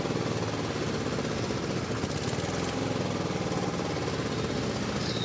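Outboard motor of a small passenger boat running steadily at a low, even speed, with a fast regular chugging.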